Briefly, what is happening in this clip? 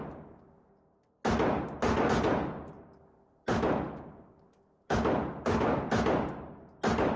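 Semi-automatic pistol fired repeatedly in an indoor shooting range.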